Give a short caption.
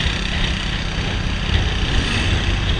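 Wind rushing over a GoPro's microphone on a moving scooter, with a faint scooter engine hum and road noise underneath.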